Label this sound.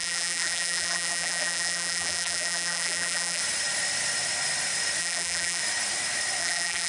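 band saw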